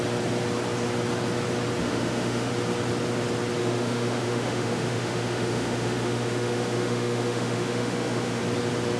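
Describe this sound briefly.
Steady machine hum with a hiss, several fixed tones holding without change.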